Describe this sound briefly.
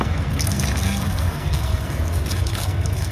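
Scissors snip open a carton.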